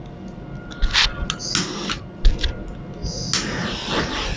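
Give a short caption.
Handheld torch fired in about ten short hissing bursts.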